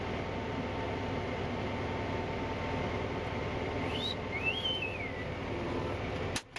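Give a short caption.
Tractor engine running steadily, heard from inside the cab while driving.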